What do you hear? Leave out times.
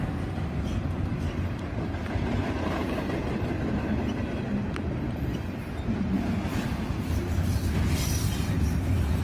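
Double-stack container freight train rolling past at close range: the steady noise of its wheels on the rails, with a few sharp clicks.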